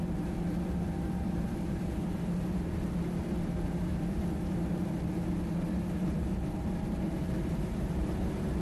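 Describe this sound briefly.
BMW 1.8-litre four-cylinder engine pulling hard at high revs, heard onboard, its pitch climbing steadily.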